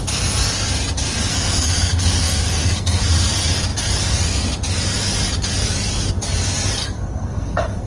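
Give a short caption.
Aerosol can of clear enamel spraying a clear coat onto a sanded headlight lens.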